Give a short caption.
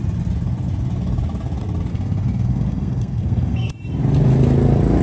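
Steady low rumble of street traffic.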